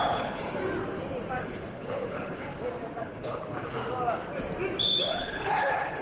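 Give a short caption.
Men's voices shouting in a large, echoing hall during a freestyle wrestling bout.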